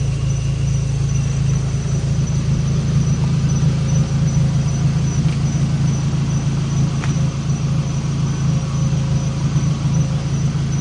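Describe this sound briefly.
A Dayton Titanic 15-inch subwoofer, driven with about 800 watts, playing loud, steady deep bass. The sound is distorted because the camera's microphone is overloaded, not because the subwoofer is.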